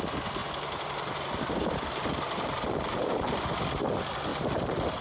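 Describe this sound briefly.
Isuzu Elf truck's engine idling steadily.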